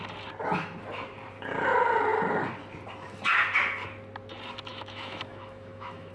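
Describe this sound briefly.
A dog giving a string of short whines and barks.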